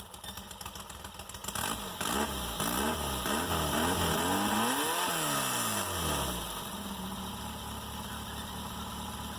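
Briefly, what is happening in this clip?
Volkswagen-powered rail buggy's engine revving up and down over and over as it works its way up a steep, rutted hill climb.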